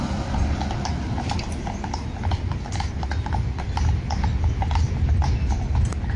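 Hooves of a pair of carriage horses clip-clopping on a paved street, a quick run of several clops a second that grows louder past halfway, over a steady low rumble.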